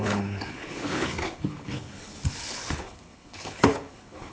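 Handling noises from a laptop stand and its cardboard packing being turned over: rubbing and scraping, with a sharp knock at the start and another near the end.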